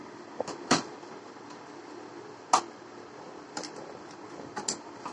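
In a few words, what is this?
knocks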